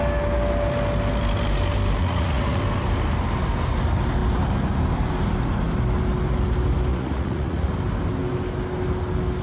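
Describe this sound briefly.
City street traffic: cars passing and engines running in a steady rumble.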